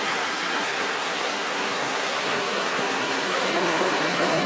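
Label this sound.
river rapids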